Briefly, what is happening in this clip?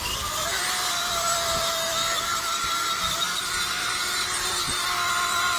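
Wire brush scrubbing soapy, oil-stained asphalt.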